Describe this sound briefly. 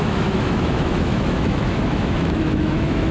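Kawasaki ZX-10R's inline-four engine at track speed, its pitch climbing under throttle and dropping in steps several times as it changes gear and slows for corners, over heavy wind rush on the onboard microphone.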